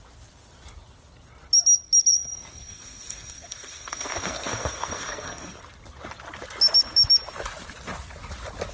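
Dog training whistle blown in two sets of four short, sharp, high pips about five seconds apart, the repeated-pip recall signal used with retriever dogs. Between and after them comes the rustle and splash of a Labrador puppy pushing through grass and swimming through the shallow stream.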